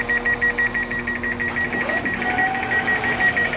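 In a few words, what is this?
train doors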